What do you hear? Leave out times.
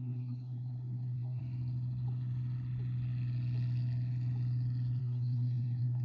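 New Holland 8060 combine harvester running steadily while cutting rice, a low, even drone.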